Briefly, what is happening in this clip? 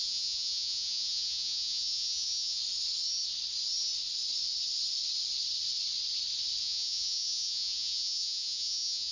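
A steady, high-pitched hiss.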